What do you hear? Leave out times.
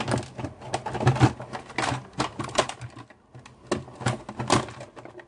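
Hard plastic parts of a robot vacuum clicking, knocking and rattling as it is taken apart by hand with a screwdriver and its top shell is worked loose.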